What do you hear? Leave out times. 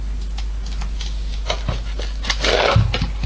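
An eyeshadow palette and its cardboard packaging being handled.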